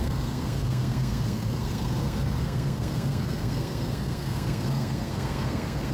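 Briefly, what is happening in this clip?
Car driving at a steady speed, heard from inside the cabin: a steady low engine hum with road and tyre noise.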